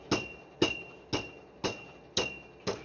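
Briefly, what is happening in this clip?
A hammer striking metal concrete formwork.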